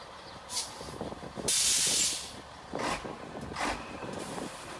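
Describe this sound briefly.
1971 Scania L110 tractor unit's 11-litre six-cylinder diesel running as the truck pulls up and stops.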